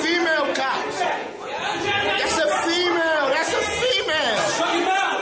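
Several people talking over one another in a hallway, heard through a phone recording, with no single voice clear.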